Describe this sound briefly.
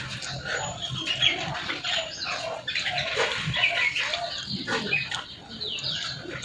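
Close-up eating sounds: wet chewing and lip smacking as rice and curry are eaten by hand from a steel plate, made up of many small clicks.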